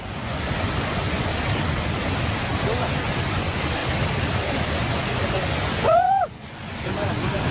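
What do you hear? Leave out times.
Loud, steady roar of rushing floodwater.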